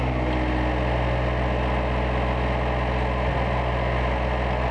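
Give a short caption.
Mazdaspeed 3's 2.3-litre turbocharged direct-injection four-cylinder idling steadily just after starting up, on its freshly rebuilt high-pressure fuel pump.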